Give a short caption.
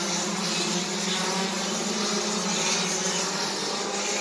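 Several racing kart engines running round a circuit at once, their pitches rising and falling over one another as the karts accelerate and slow through the track.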